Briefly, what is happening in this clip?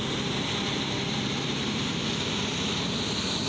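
Scania truck's diesel engine running steadily as it pulls a road train of two tipper trailers past, a constant loud drone with road noise.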